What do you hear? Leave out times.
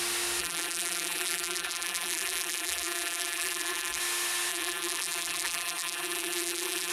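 Handheld plunge router running at full speed, its bit cutting along an aluminium channel profile: a steady high motor whine with rough cutting noise.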